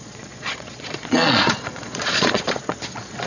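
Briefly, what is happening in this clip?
Hands working a saddle's leather latigo strap and its hardware.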